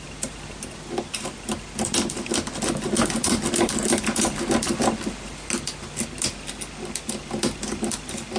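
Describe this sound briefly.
Hook pick and tension wrench working the pins inside an Avocet padlock.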